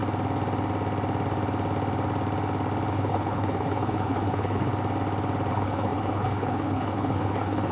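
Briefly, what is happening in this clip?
Steady mechanical running noise with a strong low hum and a fine rapid rattle, unchanging throughout: a film projector running as home-movie film is played.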